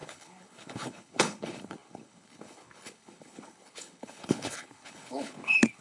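Scattered thumps, knocks and footsteps as a child moves through an indoor obstacle course, with brief bits of a child's voice; a sharper knock and a short high-pitched voice sound come near the end.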